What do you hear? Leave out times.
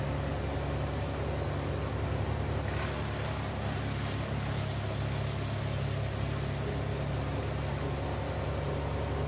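Vermeer BC1000 12-inch woodchipper running steadily.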